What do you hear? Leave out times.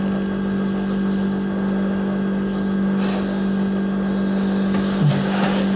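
Steady low electrical hum in a small room.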